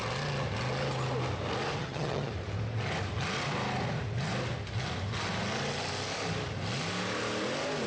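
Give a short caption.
Rock bouncer buggy's engine revving hard at full throttle up a steep dirt hill, its pitch repeatedly surging and falling as the revs rise and drop.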